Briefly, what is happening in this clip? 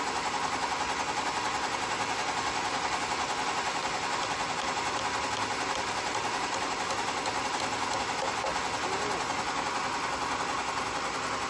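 Homemade sawmill running steadily, its blade cutting through a wooden plank.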